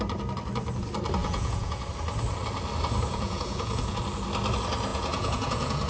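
Fire jets of the Mirage volcano erupting: a loud, steady rushing roar with a deep rumble underneath.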